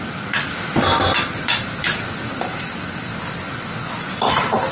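Spatula clacking against a wok of shell-on snails in coconut milk as they are stirred: a handful of sharp knocks about a second in, and a few more near the end.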